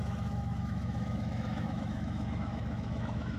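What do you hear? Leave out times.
Diesel freight locomotives rumbling steadily at close range as the train moves through the crossing.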